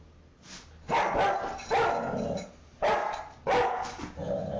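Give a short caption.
Four-and-a-half-month-old Doberman pinscher puppy barking over and over in a play bow, a sign that she wants to play.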